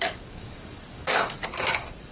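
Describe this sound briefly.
Metal hand tools clinking and rattling on a workbench while a part is unbolted with a T-handle hex key.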